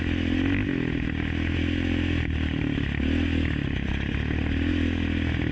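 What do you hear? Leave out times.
Yamaha Raptor 700 ATV's single-cylinder four-stroke engine running through an Alba Racing aftermarket exhaust, its revs rising and falling with the throttle while riding.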